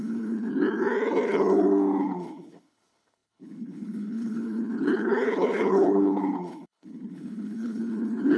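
A wild cat's drawn-out growling yowl, rising and then falling in pitch, heard three times with short gaps between, each call about three seconds long.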